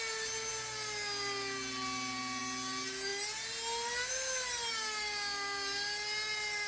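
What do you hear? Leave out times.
Dremel rotary tool running at a high whine as it grinds on the old bearing race on the wheel hub, its pitch sagging under load and recovering.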